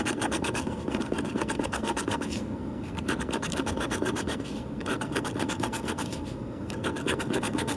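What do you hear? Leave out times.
A coin scratching the coating off a lottery scratch-off ticket in rapid back-and-forth strokes, pausing briefly several times.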